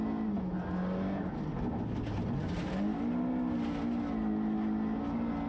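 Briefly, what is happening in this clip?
Rally car engine heard from inside the cabin at full stage pace, its revs rising and dropping again and again through gear changes and corners. Sharp clicks and knocks of gravel striking the car scatter across the run.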